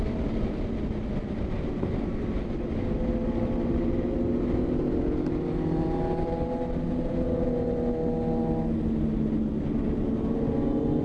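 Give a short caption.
Motorcycle engine heard while riding.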